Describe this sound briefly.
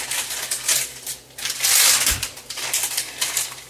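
Plastic food-packaging bags crinkling and rustling as they are picked up and handled in the hands, in irregular bursts.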